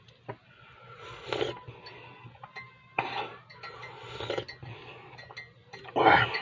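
Tea being sipped and slurped from a glass mug, several short sips, then a louder knock or clink near the end as the mug comes down and the table is touched.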